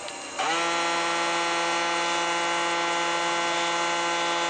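A small electric motor starts up about a second in, its pitch rising briefly, then runs with a steady hum.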